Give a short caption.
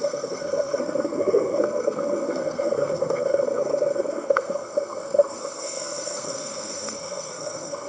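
Scuba diver breathing through a regulator underwater: three long exhales, each a rush of bubbling regulator exhaust, with two shorter hissing inhales between them.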